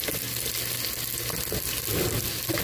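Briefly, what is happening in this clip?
Melted margarine and oil sizzling with a fine, steady crackle in a hot pot under lumps of boiled potato.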